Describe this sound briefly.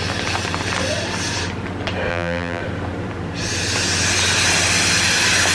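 Air being sucked out of a gallon Ziploc bag of corn cobs through a drinking straw, vacuum-sealing it for the freezer.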